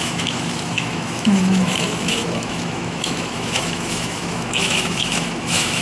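Light crackles, clicks and rustles of plastic-gloved hands tearing crispy fried chicken apart on a paper-lined plate, over a steady low hum. A short low voice-like hum sounds about a second in.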